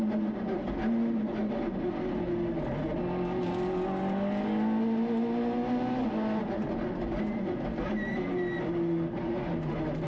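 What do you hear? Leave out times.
Peugeot 106 rally car's four-cylinder engine at stage pace, heard from inside the cockpit. The engine note climbs and drops again and again as the car is accelerated through the gears and lifted off for corners. A few brief high chirps cut through the engine.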